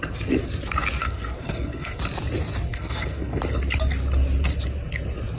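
A person chewing crispy fried fish close to the microphone: soft, irregular crunches and mouth clicks, with a slightly sharper crunch about two-thirds of the way through.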